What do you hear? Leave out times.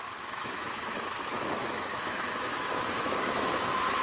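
Diesel-electric locomotive hauling a passenger train.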